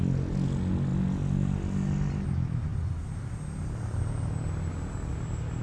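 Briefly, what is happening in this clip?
Battery-electric Ugly Stick RC model airplane flying past.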